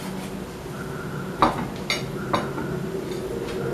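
A metal spoon scraping ground tamarind paste out of a stainless-steel mixer-grinder jar, with three sharp metal clinks about half a second apart midway. A faint steady hum runs underneath.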